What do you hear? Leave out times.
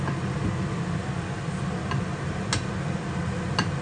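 Metal fork clinking and scraping against a ceramic plate as cooked bananas are peeled and lifted off, with sharp clinks at irregular intervals.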